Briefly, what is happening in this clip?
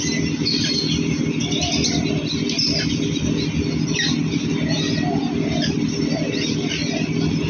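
Small birds chirping and tweeting on and off over a steady low hum. Two sharp clicks stand out.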